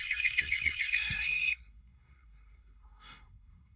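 Intruder alarm sounder on a Texecom Premier Elite panel going off in rapid falling sweeps, about six a second, as the system is powered down. It cuts off about a second in, leaving a short steady beep and then faint clicks.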